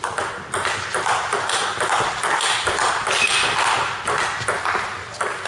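Table tennis rally: the ball clicking off bats and table several times a second, with one bat faced with Nittaku Monophonic inverted rubber. The clicks echo in a large sports hall and come thickest through the middle.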